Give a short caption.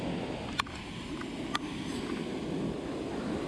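Steady wind rumble on the microphone mixed with beach surf.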